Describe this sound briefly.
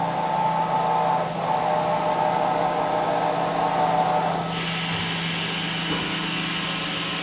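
Haas VF-6SS vertical machining center's 15,000 RPM spindle running, with a steady hum throughout.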